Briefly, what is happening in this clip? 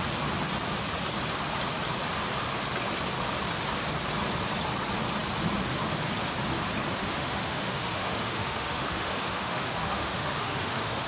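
Heavy rain falling in a steady downpour, an even hiss of rain on pavement and plants.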